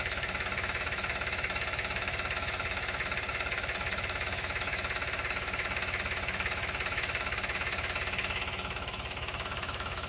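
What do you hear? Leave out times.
Farmtrac 45 tractor's diesel engine running at low, steady revs while driving a crop-spray pump. Its speed holds even with no hunting.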